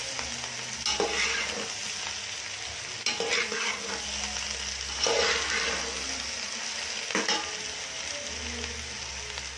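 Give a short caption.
Potato slices and onions frying with a steady sizzle in a metal pot.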